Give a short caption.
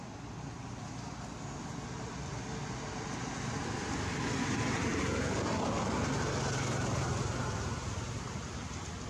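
A motor vehicle passing by.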